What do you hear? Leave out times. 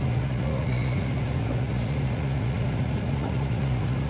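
Steady low drone of a moving car's engine and tyre noise, heard from inside the cabin.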